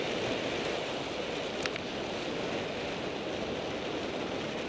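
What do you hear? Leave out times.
Steady rush of wind over the microphone of a camera on a bicycle during a downhill ride, mixed with bicycle tyres rolling over a rough gravel and broken-asphalt road.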